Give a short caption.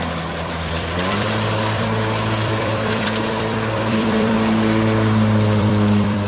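Makita 18V X2 (36V) brushless cordless lawn mower running with a steady humming motor-and-blade tone.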